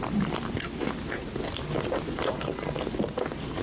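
Close-miked eating: biting into a soft round pink dessert ball and chewing it, heard as a quick, irregular run of sharp mouth clicks.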